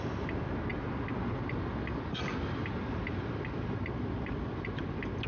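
Car indicator relay ticking steadily, about two and a half clicks a second, over a low steady rumble, with one louder knock a little over two seconds in.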